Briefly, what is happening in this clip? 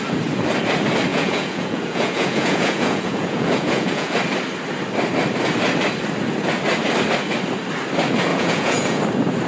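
Freight train cars rolling past at close range: a steady rumble of steel wheels with clickety-clack over the rail joints.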